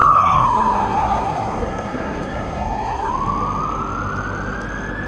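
Fire truck siren wailing: one slow sweep that falls in pitch over about two seconds, then rises again over the next three, loudest at the start.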